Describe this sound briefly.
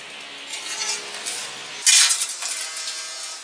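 Steel file rasping against the edge of a ceramic wall tile in several bursts of quick scraping strokes.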